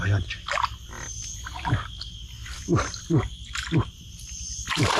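Swamp frogs calling: a series of short croaks, each sweeping down in pitch, over a steady high drone. About four and a half seconds in, a loud rush of noise starts and keeps going.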